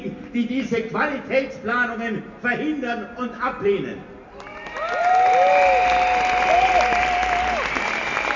berlin, strasse des - no nukes protesters approaching
anti nuclear power demonstration reaches final destination.
Germany, March 2011